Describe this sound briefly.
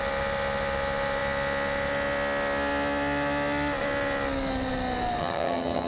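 BMW HP4 superbike's inline-four engine at high revs, heard from on board.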